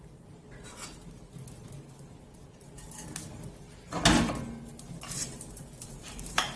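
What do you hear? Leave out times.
A few light knocks and scrapes of a wooden spoon in an aluminium pot of heating pork lard.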